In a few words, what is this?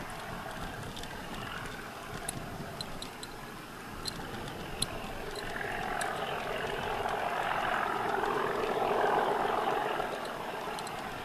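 diesel locomotive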